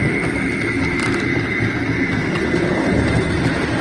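HO scale Spectrum 2-10-0 Russian Decapod model steam locomotive running along the track: a steady low rumble of wheels and mechanism on the rails with a faint steady high whine.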